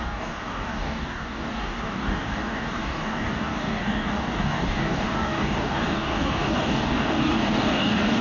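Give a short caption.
Class 380 electric multiple unit approaching and running into the station along the rails, its rumble and wheel noise growing steadily louder as it nears.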